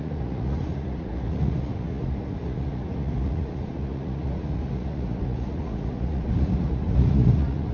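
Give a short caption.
Steady low drone of a moving bus's engine and tyres heard from inside the cabin, with a few short louder bumps.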